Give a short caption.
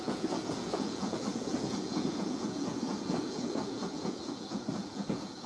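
BR Standard 4 2-6-4T steam tank locomotive passing with its train.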